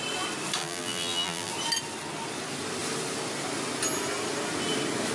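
Steady street background noise with a low traffic hum, broken by a few sharp clinks, the loudest about one and a half seconds in.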